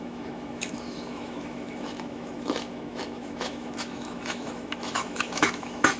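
Crisp crunching bites and chewing of raw cucumber close to the microphone, with a sharp crunch about two and a half seconds in and a quick cluster of louder crunches near the end.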